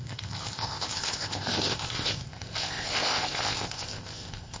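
Clear plastic zip-top bags crinkling and rustling in irregular handfuls as jewelry is handled over them, the loudest rustle a little under two seconds in.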